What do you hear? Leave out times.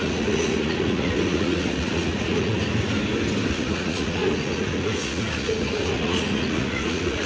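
Freight train of tank cars rolling past close by: a steady rumble of steel wheels on the rails, with occasional sharp clicks as wheels cross rail joints.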